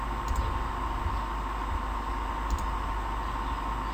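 Two faint computer mouse clicks, about two seconds apart, over a steady hiss and a thin constant hum.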